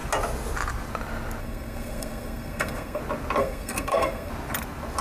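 Small, irregular clicks and taps of screws being started by hand into a metal mounting bracket, loudest about four seconds in.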